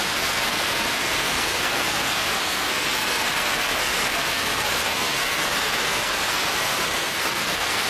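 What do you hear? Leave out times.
Noise inside the cabin of a Volkswagen Beetle bilcross race car: engine and car noise heard through the onboard camera as a steady, dense rush with no clear engine note.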